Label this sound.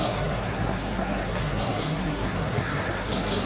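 bird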